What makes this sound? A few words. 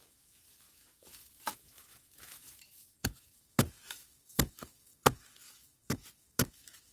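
digging tool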